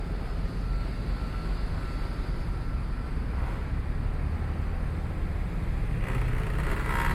中山區成功里, Taipei City - walking on the Road
walking on the Road, Traffic Sound
Binaural recordings
Zoom H4n+ Soundman OKM II
Taipei City, Taiwan, 16 February 2014